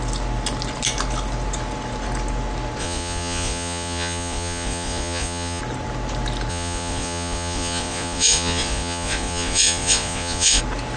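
Metal spoon clinking against a dish while eating potato salad: one click about half a second in and three sharper clicks about a second apart near the end, with quiet chewing in between. A faint steady hum runs underneath.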